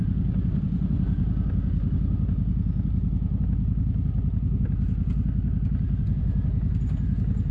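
CFMOTO UForce 1000 side-by-side's V-twin engine running steadily while driving a rutted dirt trail, with light clatter from the machine.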